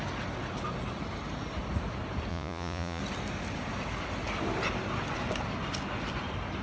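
A beagle and a larger mixed-breed dog play-fighting, with a brief dog vocal sound about four and a half seconds in, over a steady low rumble.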